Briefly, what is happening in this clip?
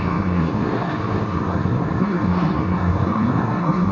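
Automatic car wash heard from inside the car: water and foam spraying and pouring over the windshield.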